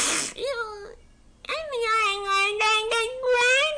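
A man's voice making a long, high-pitched falsetto "eeee" squeal, held with a slight wobble in pitch. It opens with a short breathy hiss and breaks off briefly about a second in before the held note starts again.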